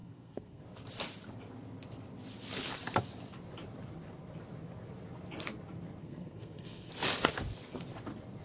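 Splashing in shallow standing water: several separate short splashes, the loudest near the end.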